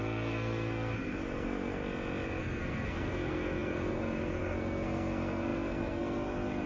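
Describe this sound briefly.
Honda CRF250L's single-cylinder engine running under way at a fairly steady speed. Its note steps to a new pitch a few times as the throttle or gear changes.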